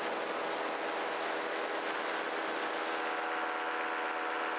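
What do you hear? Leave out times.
Light aircraft's engine and propeller running steadily in cruise, a constant droning hum.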